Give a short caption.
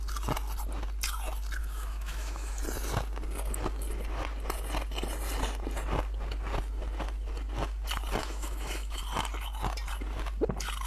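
Close-miked biting and crunching of hard purple rock-candy crystals: a steady run of sharp cracks with chewing in between, under a constant low hum.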